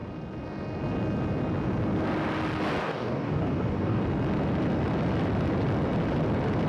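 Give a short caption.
Onboard recording of a home-made RC SU-27 model plane in flight: loud, steady wind rush over the microphone with the whine of its small electric motor.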